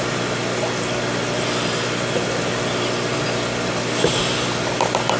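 Aquarium filter pump running with a steady electric hum and a faint wash of moving water. A knock about two-thirds of the way through, then a quick run of five or six short clicks near the end.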